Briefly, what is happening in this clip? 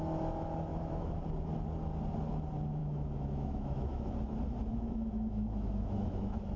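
Triumph Dolomite Sprint race car's 16-valve slant-four engine heard from inside the cabin under hard driving: the engine note climbs steadily as it pulls.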